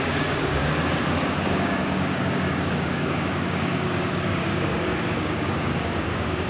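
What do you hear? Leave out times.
Asphalt distributor truck's engine running steadily.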